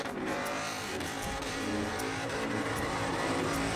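Car engine revving hard while the car spins donuts, its pitch rising and falling as the throttle is worked.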